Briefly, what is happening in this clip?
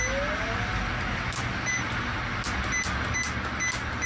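Panasonic IH cooktop control panel beeping as its buttons are pressed to set medium heat and a five-minute cooking time.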